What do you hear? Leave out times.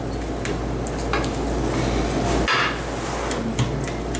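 Metal forks clinking against plates.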